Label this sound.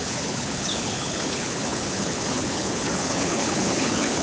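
bird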